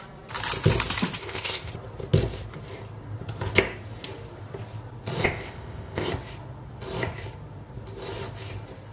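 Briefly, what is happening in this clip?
A knife cutting a red onion on a wooden cutting board.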